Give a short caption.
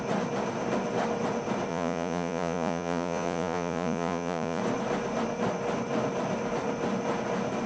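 Ridgid K-50 sectional drain machine running steadily: a steady motor hum with a fast rattle from the spinning cable as it snakes a blocked drain.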